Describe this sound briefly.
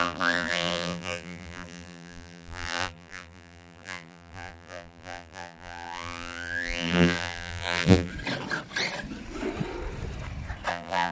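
Arrma Outcast 6S RC truck's brushless motor whining, its pitch rising and falling as the truck speeds up and slows, with scattered clicks and tyre scrapes as it drives over paving and grass.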